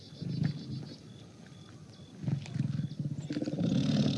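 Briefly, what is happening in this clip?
Tiger growling.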